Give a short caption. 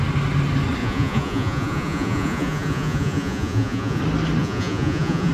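Komatsu PC360LC hydraulic excavator's diesel engine running steadily, its note strengthening and easing as the load changes, with a few sharp knocks of demolition work.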